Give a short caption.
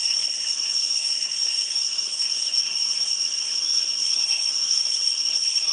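Stainless-steel stovetop whistling kettle whistling at the boil.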